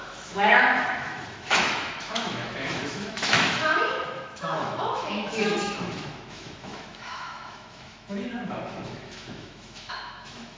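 Voices talking, with a few thuds among them, the sharpest about a second in.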